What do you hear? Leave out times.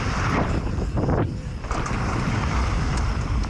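Wind rushing over the microphone mixed with the rumble and rattle of a Specialized Demo downhill mountain bike rolling fast over a dirt trail. The noise is steady and dips briefly a few times.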